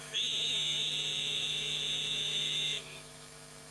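A man's chanted religious invocation through a public-address system: one long held note that stops about three seconds in. A steady electrical hum from the sound system remains afterwards.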